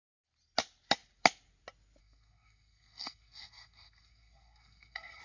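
Three sharp clicks in quick succession, about a third of a second apart, then two fainter ones and light crackling rustle, over a faint low hum.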